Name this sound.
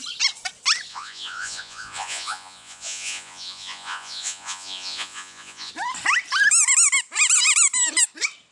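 puppy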